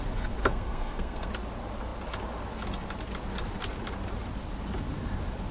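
Light, irregular metallic clicks and taps of a nut being tightened onto a battery terminal by hand, about a dozen, bunched mostly in the middle stretch.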